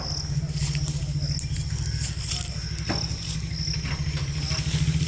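Outdoor ambience: insects chirping in a high, even repeating pattern about twice a second over a steady low rumble, with a few faint sharp clicks.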